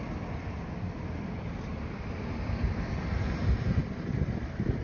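Single-deck bus's diesel engine running as it pulls away and turns: a steady low rumble that grows a little louder and rougher towards the end.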